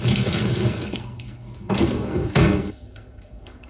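Metal baking tray sliding onto the wire rack of a countertop oven with a few light clatters, then a sharp knock about two and a half seconds in as the oven's glass door shuts.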